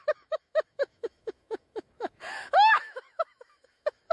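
A woman laughing nervously in a quick string of short, high 'ha' pulses, about six a second, broken about two and a half seconds in by one louder rising-and-falling squeal.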